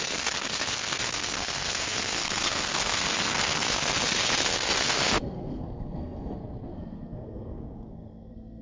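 Heavy wind rush buffeting the microphone of a motorcycle travelling at speed. It cuts off suddenly about two-thirds of the way through, leaving quieter motorcycle engine and road rumble.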